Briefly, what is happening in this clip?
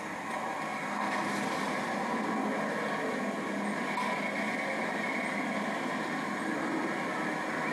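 Steady rushing background noise.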